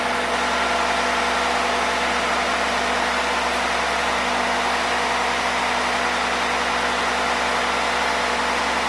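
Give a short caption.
RGH20C rail grinding car's machinery running steadily while the car stands still: an even, unbroken drone with a few constant pitched hums in it.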